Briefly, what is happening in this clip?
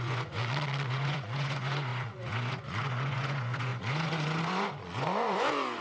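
Hill-climb motorcycle engine held at high revs with brief dips as the rear tyre digs and spits dirt up a steep slope.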